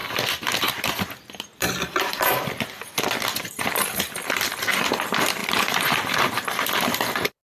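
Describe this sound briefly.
Plastic courier mailer crinkling and rustling as it is cut open with scissors and handled, with plastic-wrapped items being pulled out of it.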